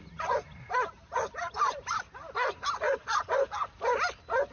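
Working cattle dog barking at cattle to bunch them: a rapid string of short, yipping barks, about three a second.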